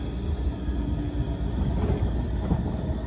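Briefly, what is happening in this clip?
Portram TLR0600 low-floor tram rolling slowly through a curve. Its wheels squeal in a high steady tone over a low running rumble, with a few clanks as the wheels cross the track joints.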